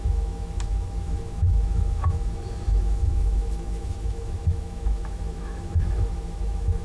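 Steady low hum with a few soft thumps and faint clicks as small chrome-plated steel sockets are handled and set down on a wooden table.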